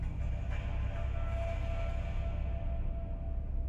Beyoğlu/Istanbul Province, Turkey - metal drawing
scraping floor of warehouse with long metal beam.
ST250 mic, Dat recorder
İstanbul, Marmara Bölgesi, Türkiye, 9 May 2007